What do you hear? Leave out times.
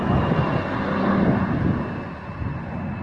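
Bombardier CRJ-200 regional jet with its two GE CF34 turbofans, heard climbing away after takeoff: a broad rumble that fades, with a faint high whine slowly falling in pitch.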